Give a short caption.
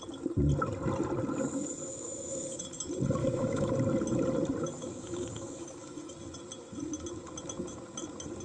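Scuba diver breathing through a regulator underwater: a hiss on each inhale alternating with a loud bubbling rush on each exhale, repeating over a few slow breaths.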